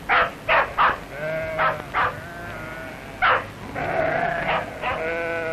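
Ewe lambs bleating as they are crowded together: several short calls in quick succession, then longer drawn-out bleats in the second half.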